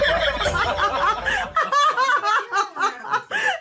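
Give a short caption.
Human laughter in quick, repeated short bursts.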